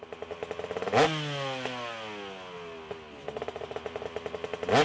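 A motorcycle engine revved twice. Each time, quickening firing pops lead into a sharp rise in revs, and the revs then fall slowly away.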